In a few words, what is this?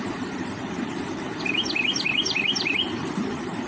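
bird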